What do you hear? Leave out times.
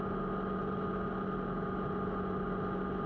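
Motorcycle engine running steadily at cruising speed over a constant rush of wind and road noise.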